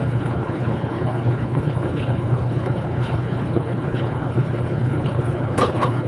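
Clothes iron worked over denim jeans on an ironing board: light knocks and clicks as it is moved and handled, with one louder clatter about five and a half seconds in, over a steady mechanical hum in the room.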